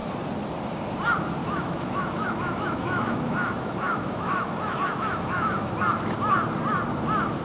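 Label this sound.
animal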